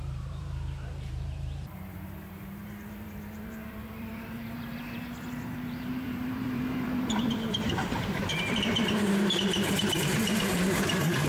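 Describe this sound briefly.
Skoda Fabia RS Rally2 rally car's turbocharged four-cylinder engine at full throttle as the car comes closer and passes. The engine note climbs and drops sharply with each quick gear change.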